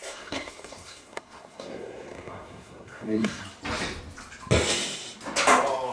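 Water sloshing and splashing in a bathtub of cold water as feet and legs move in it, with a louder splash about five seconds in and a few light knocks against the tub.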